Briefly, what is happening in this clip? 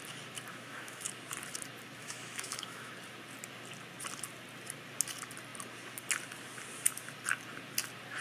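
Close-miked open-mouthed chewing of soft carrot cake cupcake with cream cheese frosting: irregular wet clicks and smacks of lips, tongue and teeth.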